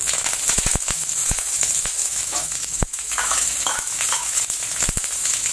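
Fresh curry leaves hitting hot oil in a kadai: a loud sizzle that bursts in at once and keeps going, with many sharp crackles and pops from the tempering of mustard seeds, dals and peanuts.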